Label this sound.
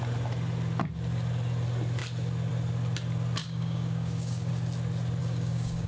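hum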